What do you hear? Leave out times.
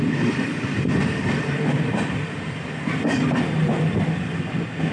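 Passenger train running, heard from inside a carriage: a steady rumble with rail clicks.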